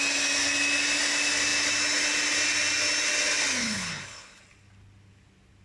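Electric hand mixer running steadily with its beaters in cake batter, then switched off about three and a half seconds in, its whine falling in pitch as the motor spins down.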